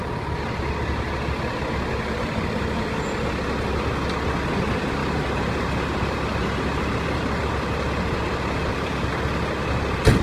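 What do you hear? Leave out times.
Fire engine's diesel engine running steadily as the rig rolls out of its firehouse bay, growing gradually louder as it comes closer.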